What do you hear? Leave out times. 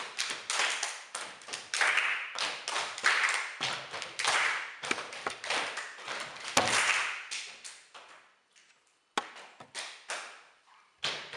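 Group body percussion: many hands clapping and striking bodies, with some duller thuds, in a rhythm built on the Fibonacci sequence.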